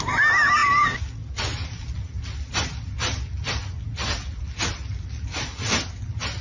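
A high, wavering animal cry lasting about a second, followed by a steady run of short scuffing strokes, about two a second.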